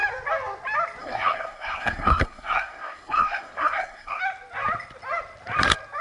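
A pack of scent hounds baying in rapid, overlapping voices, giving tongue on a wild boar hunt. Two sharp, louder knocks cut through the baying, one a little over two seconds in and one near the end.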